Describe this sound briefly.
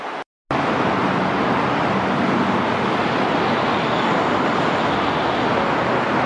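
Steady, even rush of traffic noise.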